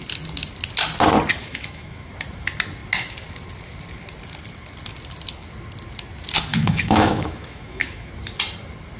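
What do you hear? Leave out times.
A snap-off utility knife blade carving into a glitter-coated bar of Lux soap: irregular crisp cracks, crunches and scrapes as the blade slices and the brittle coating breaks away, with denser crackling runs at times.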